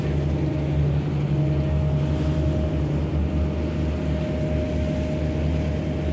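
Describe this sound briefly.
A car ferry's engine droning steadily while underway, a low hum with a thin steady tone above it, over the rush of water and wind.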